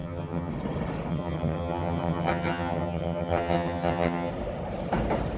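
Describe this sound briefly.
The Donghae Santa Train passing on a steel girder railway bridge.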